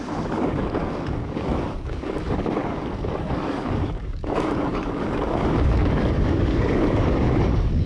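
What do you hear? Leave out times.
Studded fat-bike tires rolling over packed snow, a continuous rough rolling noise mixed with wind buffeting the camera's microphone.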